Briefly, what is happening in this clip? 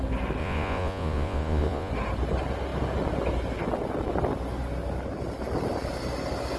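Heavy diesel earthmoving machinery running steadily.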